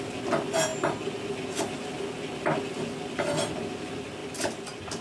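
Kitchen knife knocking on a plastic cutting board as the ends are cut off green beans: several sharp, irregular knocks.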